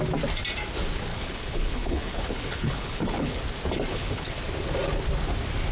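Plastic vapor barrier crinkling and scuffing under someone's hands and knees as they crawl, in irregular shuffles, over a low steady rumble.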